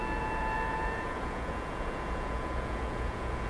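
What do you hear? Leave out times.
Recreated running sound of a Shin-Keisei 8900 series train with a Mitsubishi IGBT-VVVF inverter, AC four-pole open self-ventilated induction motors and WN drive.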